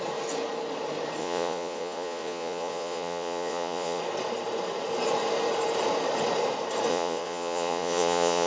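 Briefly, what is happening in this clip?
Small electric motors and gearing of radio-controlled model construction machines whirring steadily over a constant hum, with scattered light clicks.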